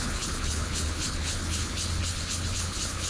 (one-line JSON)
{"title": "Jianxing Rd., Taitung City - Cicadas sound", "date": "2014-09-04 17:48:00", "description": "Cicadas sound, Traffic Sound", "latitude": "22.70", "longitude": "121.04", "altitude": "52", "timezone": "Asia/Taipei"}